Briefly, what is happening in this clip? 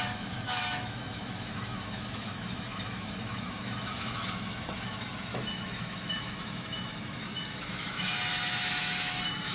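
Sound decoder of an HO-scale GE C44-9W locomotive model, playing a GE FDL-16 diesel prime mover running steadily through its small on-board speaker.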